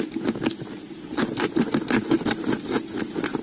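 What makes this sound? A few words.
mole-rat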